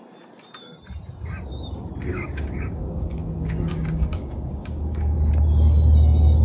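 A low rumble that starts about half a second in and grows steadily louder, with birds chirping over it.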